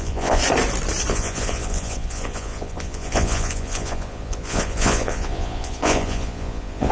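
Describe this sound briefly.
Handling noise from unpacking a plastic tool case: plastic wrapping crinkling and tools and parts lightly knocking and clicking.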